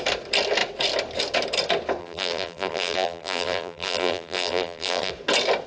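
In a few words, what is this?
ratchet wrench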